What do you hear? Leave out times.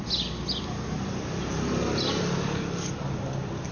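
A cat meowing.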